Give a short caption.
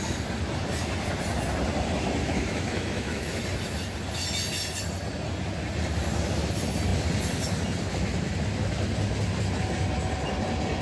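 A freight train's cars roll past close by: a steady rumble of steel wheels on rail.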